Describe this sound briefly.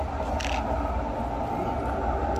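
Steady hum and rumble of model trains running on a model railroad layout.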